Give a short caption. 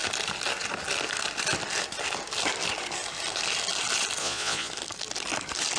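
Cardboard snack-cake box and the wrapped cakes inside it crinkling and rustling as a hand rummages through the box to pull one out.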